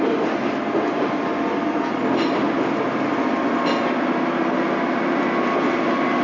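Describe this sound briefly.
Diesel railcar running along the track, heard from inside the carriage.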